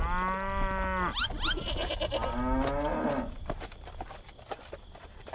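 Cow mooing twice: a long moo about a second long, then a second moo that falls in pitch.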